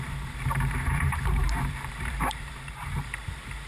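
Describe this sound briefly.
Rushing whitewater of a river rapid, picked up by a GoPro camera, with close splashing and handling knocks from the kayak and paddle.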